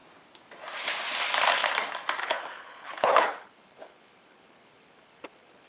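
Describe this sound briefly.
Electrolux Ultra Silencer Green ZUSG3000 canister vacuum's cord rewind reeling the power cord in.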